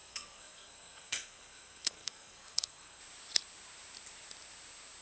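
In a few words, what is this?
dog and kitten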